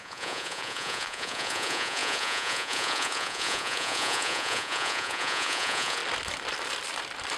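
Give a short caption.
Plastic potting-mix bag crinkling and crackling as it is handled and opened.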